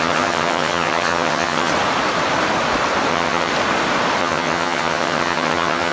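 Drift Creek flowing over rocks and riffles: a steady rushing of water. Near the end there is a brief call, rising then falling in pitch.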